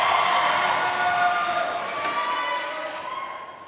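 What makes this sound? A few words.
applause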